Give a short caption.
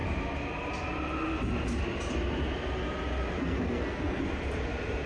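Seoul Metro Line 9 train heard from inside a passenger car as it pulls away and accelerates: a low rumble from the wheels and running gear.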